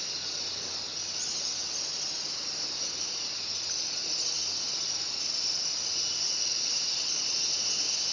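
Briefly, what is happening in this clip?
Steady high-pitched shrill drone of insects, unbroken throughout.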